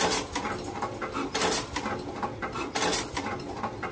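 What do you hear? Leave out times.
Automatic wire cutting, stripping and crimping machine running in continuous cycle.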